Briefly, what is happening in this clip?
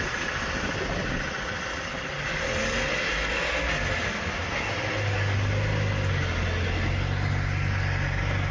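Manitou MT 1440 telehandler's diesel engine running as the machine drives away.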